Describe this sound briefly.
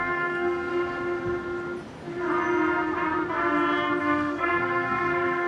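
Junior high school concert band playing long held chords in the brass and woodwinds.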